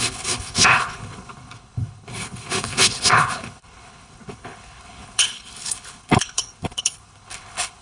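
Kitchen knife slicing a carrot into rounds on a wooden cutting board: two runs of crisp cuts, each ending with the blade knocking the board. About halfway the cutting stops, and a few light, sharp clicks follow.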